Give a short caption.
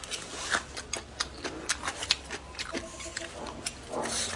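A person biting and chewing green chili peppers and snow peas, with many quick, irregular, crisp crunches.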